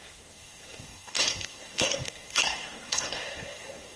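Four sharp mouth clicks about half a second apart, lips smacking close to the microphone to mimic someone chewing popcorn noisily.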